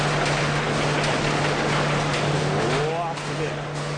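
Seismic shake-table test running: continuous rumbling noise with irregular knocks and rattles from the test rig and a 900 kg server rack on seismic-isolation feet, over a steady hum. The shaking noise eases about three seconds in.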